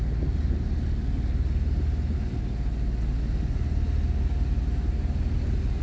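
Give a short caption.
Twin MTU diesel main engines of a fast passenger ship idling at the quay, heard at the stern exhaust outlets.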